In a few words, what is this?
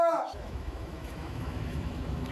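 yell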